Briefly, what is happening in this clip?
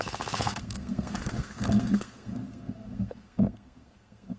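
Airsoft electric rifle (AEG) firing full-auto: the rapid clatter of the gearbox cycling over a low motor hum.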